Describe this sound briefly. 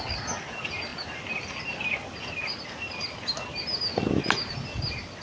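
Small birds chirping busily with many short, quick chirps.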